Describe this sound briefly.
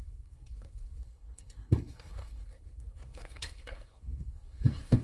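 Rustling and crinkling of handling as baking soda is poured from its box into a foil-lined mug, with scattered small clicks.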